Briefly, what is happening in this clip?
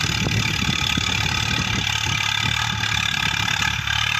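Swaraj 855 FE tractor's three-cylinder diesel engine running steadily under load as it pulls a cultivator through the soil.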